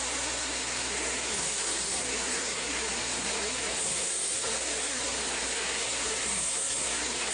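Pneumatic e-liquid filling and labeling machine running: a steady mechanical drone with a constant hum, broken about every two and a half seconds by a short hiss of compressed air as the machine cycles.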